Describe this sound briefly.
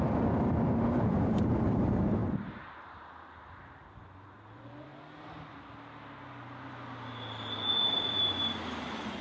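Jaguar F-Type SVR's supercharged V8 revving hard, its engine and exhaust note climbing and dropping in pitch as it accelerates and shifts.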